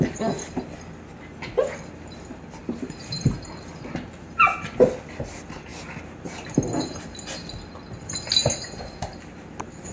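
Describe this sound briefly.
A blue pit bull puppy and an adult pit bull play-fighting, giving scattered short whimpers and yips amid scuffling on a hardwood floor.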